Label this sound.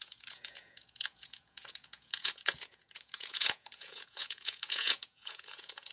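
foil wrapper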